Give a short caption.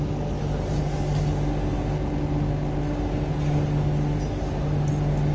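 Cabin noise of an MTR Island Line Q-Train running between stations: a steady low rumble of wheels on track.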